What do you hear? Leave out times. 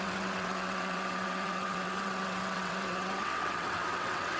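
Onboard sound of a model T-28 airplane's motor and propeller whining steadily, its pitch drifting slowly up and down with throttle, over wind rushing across the plane.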